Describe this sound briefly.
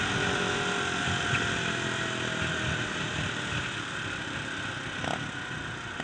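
Dirt bike engine running while riding on a paved road, heard from the handlebars with wind noise.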